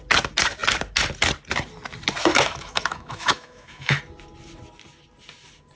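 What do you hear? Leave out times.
A deck of tarot cards being shuffled by hand.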